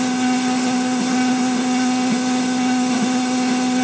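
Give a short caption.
SC Techno CS83 Asahi-type tubular-bowl high-speed centrifuge running at full speed, about 15,100 rpm, a loud steady drone that holds one constant pitch.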